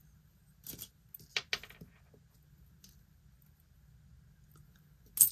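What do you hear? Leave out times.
Metal costume jewelry being handled: scattered light clicks and taps of a metal cuff bracelet.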